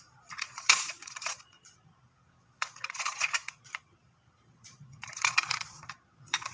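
Plastic Centy toy car, a Hyundai i10 model, being handled and turned over by hand. There are four short bursts of clicking and rattling, each about a second long.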